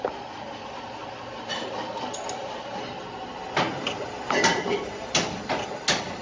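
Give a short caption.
Pillar drill press machining cast-iron pump bodies: a steady machine hum broken by sharp metallic knocks and clanks as the castings are handled and cut.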